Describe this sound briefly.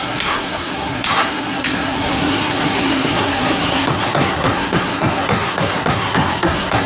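A few separate sharp metal strikes.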